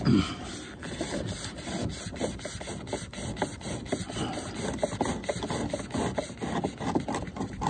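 Small Phillips screwdriver scraping and clicking as it turns a screw deep in a door-handle recess, with the hand rubbing against the door-panel trim. The strokes are short and irregular, several a second.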